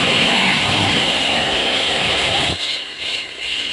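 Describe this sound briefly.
Makita variable-speed angle grinder switching on with a rising whine as it spins up.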